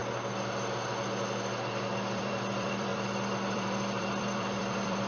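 Monarch model K engine lathe running steadily while turning 1018 mild steel: an even machine hum that holds one constant pitch.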